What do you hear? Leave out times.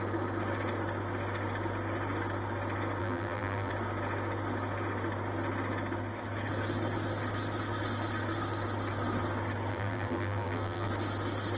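Metal lathe running steadily with a strong low hum while turning a model engine flywheel.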